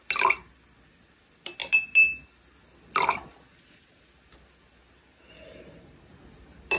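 A metal teaspoon clinking lightly against a glass tumbler as syrup is spooned in and stirred: a few scattered clinks, some with a short ringing tone, in small clusters about two seconds in and again near the end.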